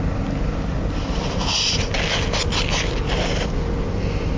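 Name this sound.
handling noise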